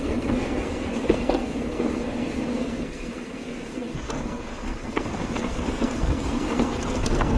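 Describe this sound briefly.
Wind rushing over the microphone, with mountain bike tyres rolling over a dusty dirt trail.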